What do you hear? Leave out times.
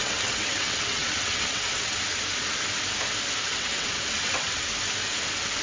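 Chicken Madras curry sizzling steadily in a pan.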